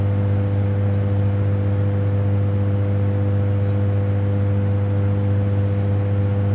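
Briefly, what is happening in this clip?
Steady electrical hum of a hydroelectric power station: a low drone with a stack of higher overtones above it, holding the same pitch and level throughout.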